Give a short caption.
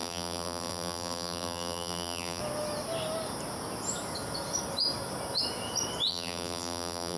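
Pied fantail calling.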